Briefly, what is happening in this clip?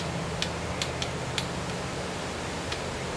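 Downy woodpecker pecking at in-shell peanuts in a wire wreath feeder.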